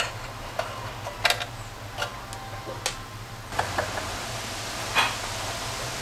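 Scattered light clicks and taps, irregular and a second or so apart, from handling the metal-cased clock and working a screwdriver at the screws of its aluminium bottom plate, over a low steady hum.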